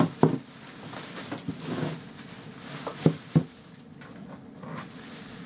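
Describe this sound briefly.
Thin plastic garbage bag crinkling and rustling as a monkey pulls and pushes at it over the garbage can, with irregular sharp crackles and knocks.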